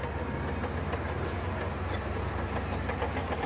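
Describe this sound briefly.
Heavy earthmoving machinery at work.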